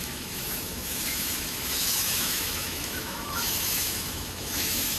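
Dosa batter hissing faintly on a hot pan as a ladle spreads it in circles, the hiss swelling a few times with the passes of the ladle.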